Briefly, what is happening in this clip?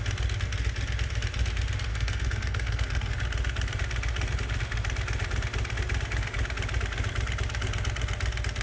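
Big air-cooled V-twin motorcycle engine idling steadily.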